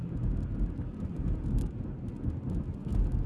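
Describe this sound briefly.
A car driving along a street, heard from inside its cabin: a steady low rumble of engine and road noise.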